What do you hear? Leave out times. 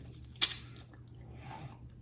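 Close-miked eating: wet chewing and lip-smacking of meat eaten by hand, in scattered short clicks and squelches.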